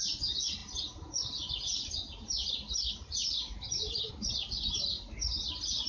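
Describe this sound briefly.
Small garden birds chirping, a dense run of short, high notes in quick succession, over a low rumble.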